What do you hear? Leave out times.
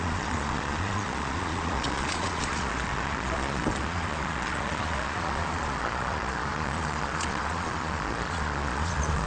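Steady low mechanical rumble and hiss.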